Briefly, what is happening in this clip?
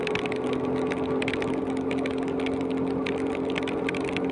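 Motorcycle engine running steadily at road speed, its pitch slowly climbing.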